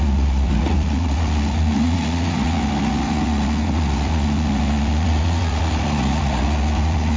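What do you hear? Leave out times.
A heavy vehicle's engine running, its low drone shifting in pitch.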